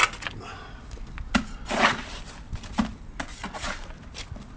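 A hand trowel scraping and tapping on a freshly laid sand-and-cement mortar bed around a manhole opening: a handful of separate short scrapes and knocks, the fullest about two seconds in.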